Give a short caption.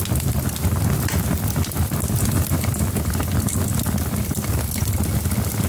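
Wood fire burning in a fireplace: a steady low rumble of flame with scattered sharp crackles and pops from the burning logs.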